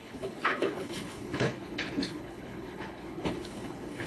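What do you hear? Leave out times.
Knife cutting a crispy thin-crust pepperoni pizza, with irregular sharp clicks and scrapes as the blade strikes the surface beneath.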